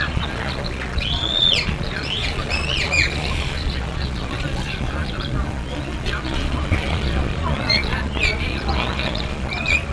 approaching thunderstorm
the city, the country & me: august 4, 2012
Workum, The Netherlands, 4 August 2012